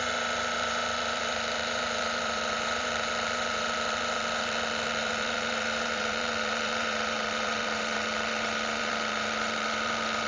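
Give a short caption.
Cheap 12-volt electric oil extractor pump, run from the car battery, pumping oil under pressure through a new LS V8 to prime its oiling system before first start. It makes a steady electric hum and whine at one pitch.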